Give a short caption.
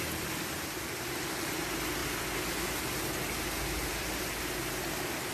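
Steady rain falling, an even hiss, with a steady low hum underneath.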